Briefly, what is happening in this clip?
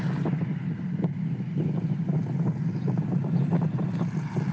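Wind buffeting a handheld phone's microphone while cycling along a road: a loud, steady low rumble with crackling gusts.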